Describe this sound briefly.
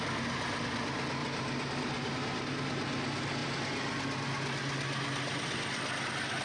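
DX class diesel-electric locomotive running steadily as it hauls passenger coaches past.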